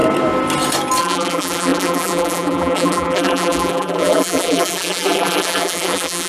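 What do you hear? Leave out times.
Coins fed in quick succession into an arcade coin pusher, clinking and clattering as they drop through the machine onto the coin-covered playfield, over a steady din of arcade machines.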